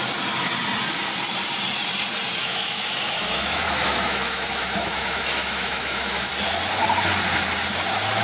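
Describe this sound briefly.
2013 Ford Escape engine running at idle, a little rough because of a damaged air box.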